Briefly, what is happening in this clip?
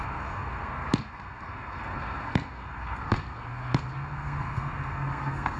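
A basketball bouncing on the driveway.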